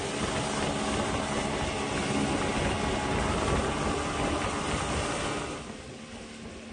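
Motorboat engine running at speed, its drone mixed with rushing water and wind noise; it falls away sharply about five and a half seconds in as the boat slows.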